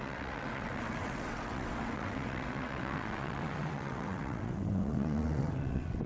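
Town street traffic: cars and vans running past in a steady stream, with low engine hum, growing a little louder about four and a half seconds in.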